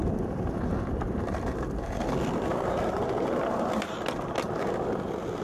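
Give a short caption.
Skateboard wheels rolling on pavement and concrete, broken several times by sharp clacks of the board popping and landing.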